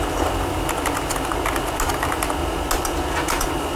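Typing on a computer keyboard: a run of light key taps, with a few sharper strikes in the second half.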